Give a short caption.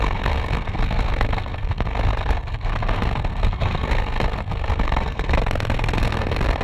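Wind buffeting the microphone of a handlebar-mounted camera on a moving bicycle: a loud, steady rumble mixed with road noise.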